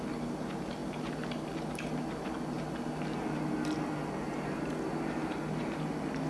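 A man chewing a mouthful of steamed cauliflower: faint, scattered soft mouth clicks over a steady low hum.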